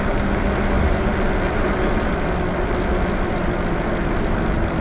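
Electric bike riding along a paved street: wind rushing on the camera microphone and tyre rumble on the asphalt, with a faint steady motor hum that drops slightly in pitch.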